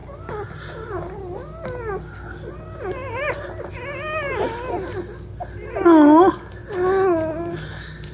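Week-old Shetland sheepdog puppies whimpering, a string of short, wavering, high-pitched whines, with two louder ones near the end.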